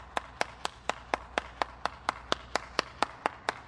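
One person clapping their hands at a steady pace, about four claps a second.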